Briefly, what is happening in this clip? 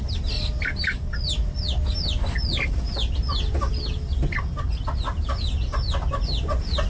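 Young chickens peeping.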